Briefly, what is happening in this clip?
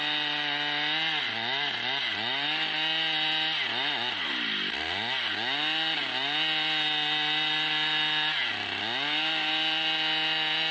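Stihl MS 881 two-stroke chainsaw cutting mahogany at full throttle, its engine pitch dipping and recovering over and over as the chain bites into the wood, with steadier stretches in between.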